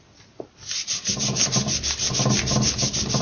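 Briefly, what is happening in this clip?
Crumpled paper napkin rubbed quickly back and forth over pastel crayon on paper, spreading and blending the colour.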